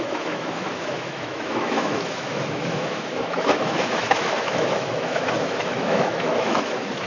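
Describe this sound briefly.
Steaming volcanic hot spring, its water churning and bubbling and its steam rushing. The noise is steady and swells and eases unevenly.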